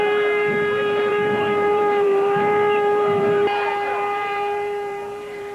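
A single horn-like tone held steady for several seconds over the noise of a marching crowd, easing off a little near the end.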